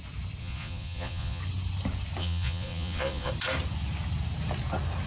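A metal fork set down on a table with one sharp clack about three and a half seconds in, over a steady low hum and a few faint small clicks.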